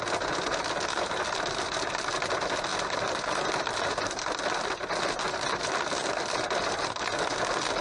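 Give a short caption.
Heavy rain and hail drumming on a car's roof and windscreen, heard from inside the cabin while driving: a loud, dense, unbroken din peppered with fine sharp ticks of impacts.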